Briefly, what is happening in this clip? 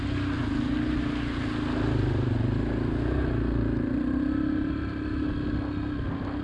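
Dirt bike engine running steadily as the bike rides along a dirt trail, its pitch rising and falling a little with the throttle, over a low rumble.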